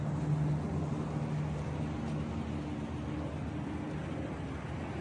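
Road traffic noise along a city street, with a steady low engine hum that does not change.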